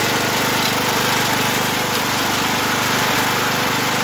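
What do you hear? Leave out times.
Riding lawn mower's engine running steadily while the mower is driven along.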